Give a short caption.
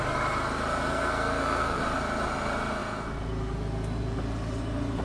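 Can-Am Defender HD10 side-by-side's V-twin engine running steadily as it drives over a snowy trail, heard from inside the closed cab.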